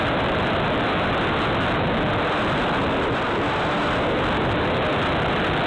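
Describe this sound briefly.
A small onboard camera on an E-Prairie L radio-controlled model airplane in flight, picking up a loud, steady rush of wind and motor/propeller noise.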